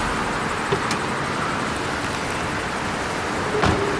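A car door of a Hyundai Elantra taxi shut with a single sharp slam near the end, over a steady outdoor background hiss. A faint click comes about a second in.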